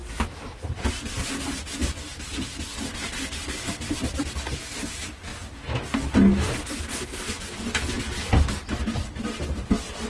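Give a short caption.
Sandpaper rubbed by hand over the painted steel body of a Valor paraffin can, in repeated scuffing strokes.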